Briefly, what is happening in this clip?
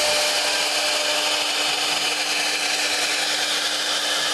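Three-spindle CNC wood router carving a wood panel: the spindle runs with a steady whine over the hiss of the bit cutting the board.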